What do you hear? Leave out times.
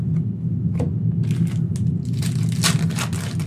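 Foil trading-card pack wrappers crinkling and tearing, with a few sharp clicks of cards being handled, over a steady low hum.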